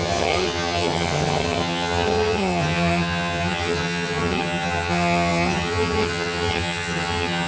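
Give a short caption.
Two-stroke chainsaw running at high speed and cutting into a pine trunk. Its engine pitch dips and recovers several times as the chain bites into the wood.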